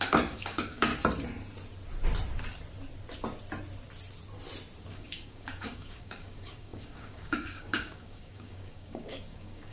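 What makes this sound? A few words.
cutlery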